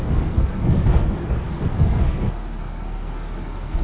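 Low rumble inside a moving car's cabin, picked up through a phone's microphone with wind buffeting on it. About two and a half seconds in, the rough rumble gives way to a steadier low hum.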